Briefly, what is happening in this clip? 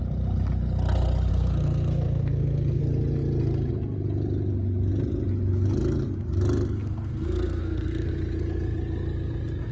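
Kia K5 sedan's engine and exhaust running, with a deep, loud exhaust note that rises and falls.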